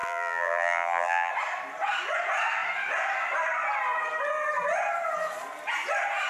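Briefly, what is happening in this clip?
A coyote howling: high wavering howls and yips that rise and fall in pitch.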